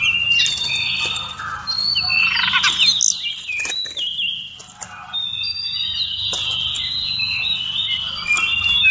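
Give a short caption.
Magpie-robin singing: a near-continuous run of varied chirps and warbled phrases with brief pauses.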